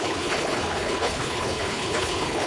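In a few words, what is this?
subway train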